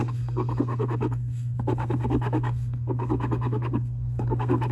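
A coin scratching the coating off a lottery scratchcard in bursts of quick back-and-forth strokes, with short pauses between panels as each number is uncovered.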